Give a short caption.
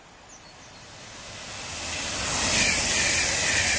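A train passing at speed through the station.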